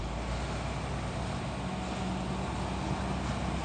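Intercity bus's diesel engine running steadily with a low drone.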